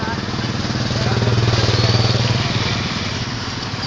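Engine of a passing motor vehicle, with a low pulsing hum that grows louder to a peak about two seconds in and then fades away.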